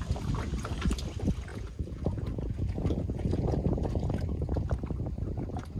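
Lake water lapping in small irregular slaps and splashes against a swimming jetty, over a steady low rumble.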